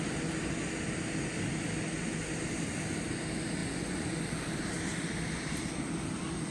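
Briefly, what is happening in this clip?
Steady mechanical drone: a constant hum under a rushing noise, holding the same level and pitch throughout.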